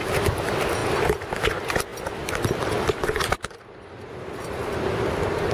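Irregular clicks and knocks of a handheld camera being handled while walking, for about four seconds. Then the sound drops out suddenly and a steady outdoor hiss slowly comes back up.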